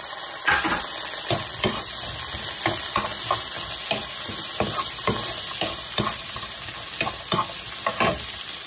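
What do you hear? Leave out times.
Sliced chorizo, garlic and mixed vegetables sizzling in oil in a nonstick skillet, with a steady hiss.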